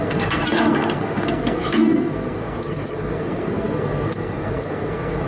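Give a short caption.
Metal clicks and clinks of a CNC router's tool holder being handled in a tightening fixture, its collet nut worked by hand.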